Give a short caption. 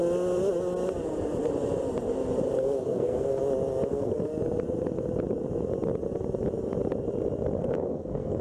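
Rotax Senior Max 125 cc single-cylinder two-stroke kart engine heard up close from on board, its pitch climbing under full throttle and falling away as the driver lifts for corners, over and over.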